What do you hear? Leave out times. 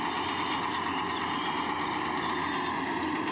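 Compact tracked FMWorld rice combine harvester running steadily with its engine and threshing machinery working as it cuts ripe rice.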